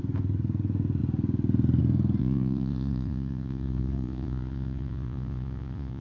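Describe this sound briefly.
Street traffic: motor vehicle engines running and passing, a low steady rumble that swells and fades.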